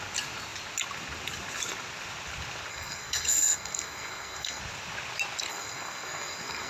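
A person eating instant noodle soup with crackers: quiet chewing with a few sharp clicks, and a brief louder noise about three seconds in.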